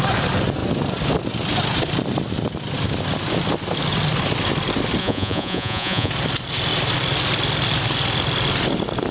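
A motor vehicle's engine running steadily with a low hum, under a constant wash of street and road noise.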